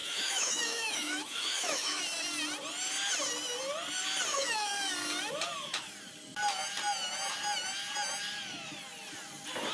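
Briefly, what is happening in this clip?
Electric hand planer running while it shaves the top of a thick hardwood slab.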